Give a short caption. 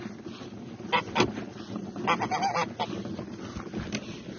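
Domestic goose honking over and over.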